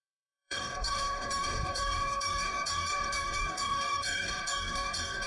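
Japanese level-crossing electric bell (denshō type) ringing its warning with repeated strikes, about two a second, that leave a steady metallic ring. It starts suddenly about half a second in.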